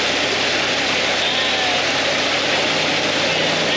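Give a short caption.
A swamp buggy's engine runs with a steady drone while its huge tractor tyres churn and splash through flooded trail water in a continuous rushing wash.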